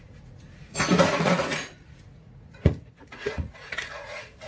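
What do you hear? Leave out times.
Kitchen handling sounds: a metal spoon stirring and scraping through corn in a skillet.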